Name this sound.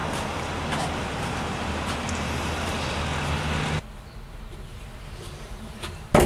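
phone booth door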